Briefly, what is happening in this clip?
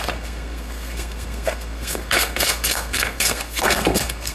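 A deck of tarot cards being shuffled overhand by hand: runs of quick, light card slaps.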